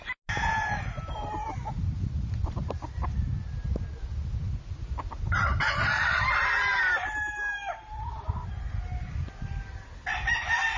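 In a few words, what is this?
rooster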